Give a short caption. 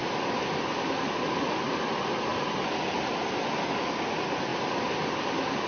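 Steady rushing of a small waterfall and river water, an even wash of noise with no breaks.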